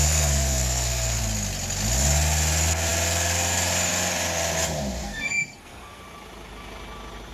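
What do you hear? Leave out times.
Light diesel truck engine revving hard under load on a steep climb, its pitch rising and falling.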